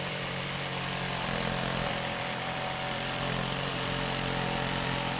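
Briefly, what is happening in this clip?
Jigsaw with a LENOX bi-metal blade cutting an S-curve through metal plate.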